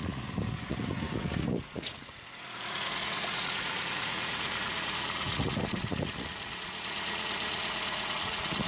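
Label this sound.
car engine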